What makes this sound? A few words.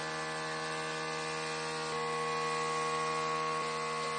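spray gun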